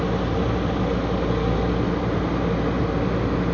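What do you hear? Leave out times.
JCB 140 tracked excavator's diesel engine running steadily under load as the machine works its tracks up onto a lowbed trailer.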